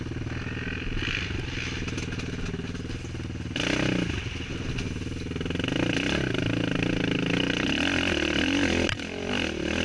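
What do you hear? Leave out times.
Suzuki LT-R450 quad's 450cc single-cylinder four-stroke engine being ridden hard on a dirt trail, revving up and down as the throttle opens and closes.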